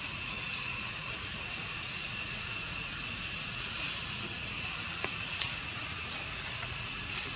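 Steady outdoor ambience: a constant high-pitched insect drone over a low rumble, with two faint clicks about five seconds in.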